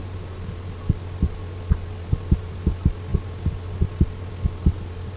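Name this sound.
mouse click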